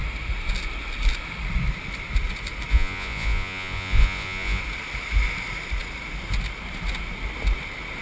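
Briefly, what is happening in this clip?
Steady hiss of wind and surf on a beach.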